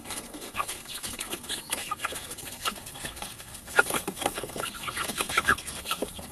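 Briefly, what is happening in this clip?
A flock of white broiler chickens clucking and calling in short, repeated notes.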